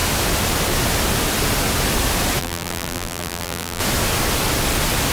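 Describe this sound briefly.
Steady pink noise: an even, unchanging hiss spread across all pitches.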